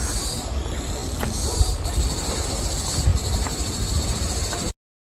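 A steady chorus of insects shrilling in woodland, with the low scuffing and rumble of someone walking on a dirt path. The sound cuts off abruptly to silence about four and a half seconds in.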